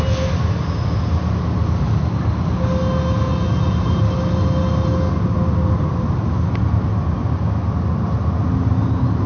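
Automatic tunnel car wash heard from inside the car's cabin: a steady rumble of water spray and cloth brushes working over the car.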